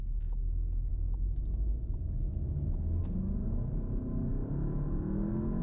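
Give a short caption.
Volkswagen GTI's turbocharged 2.0-litre four-cylinder engine under way with road rumble, heard from inside the car.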